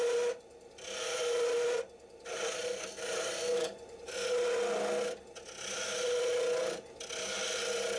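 Skew chisel cutting into a wooden spindle spinning on a wood lathe, in about six passes of roughly a second each with short pauses between, shavings hissing off the edge.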